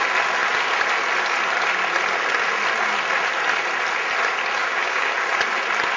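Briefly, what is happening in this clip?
Large audience applauding: dense, unbroken clapping that holds steady throughout.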